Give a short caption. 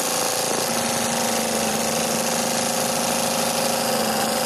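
Multi-needle embroidery machine running steadily, its needle rapidly sewing a zigzag finishing stitch through glitter heat-transfer vinyl applique.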